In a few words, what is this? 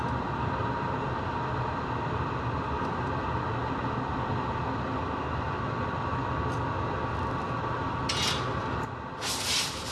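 glass furnace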